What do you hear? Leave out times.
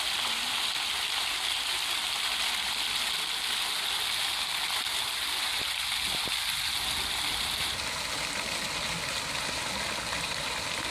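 Park fountain jets spraying and the water splashing down into the basin.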